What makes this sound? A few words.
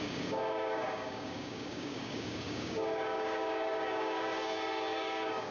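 train horn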